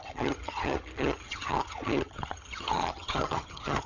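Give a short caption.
Close-miked crunching and chewing of mouthfuls of shaved ice, a dense run of rapid crunches, with a metal spoon scraping the glass bowl now and then.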